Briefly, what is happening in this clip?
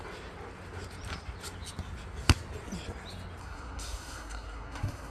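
Two thumps.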